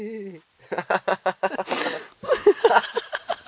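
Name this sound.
laughter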